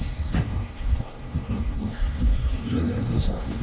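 Steady high-pitched chorus of insects over a low rumble, with a single sharp click about half a second in and a few short low murmurs in the second half.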